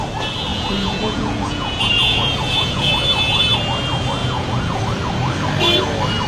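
Emergency-vehicle siren in a fast up-and-down wail, rising and falling about three times a second.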